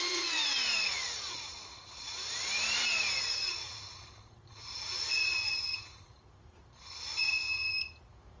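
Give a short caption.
Brushed DC motor from a Milwaukee M12 rotary tool, fed from a bench power supply, whirring up in pitch and back down. Each time it draws too much current on startup the supply beeps, shuts down and restarts.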